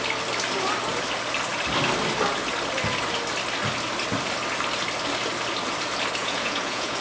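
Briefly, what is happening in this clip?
A steady rushing noise like running water, with scattered soft taps and knocks.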